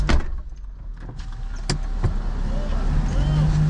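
Sounds inside a car: sharp clicks about a third of a second and two seconds in, with a thump just after the second, over a low steady hum from the car.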